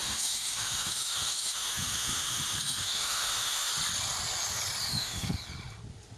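Angle grinder grinding down the weld on a steel wheel rim's centre disc. About five seconds in it stops grinding and its whine falls as the disc spins down.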